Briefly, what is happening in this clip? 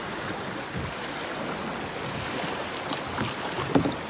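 Sea water lapping in the shallows against a rocky shore.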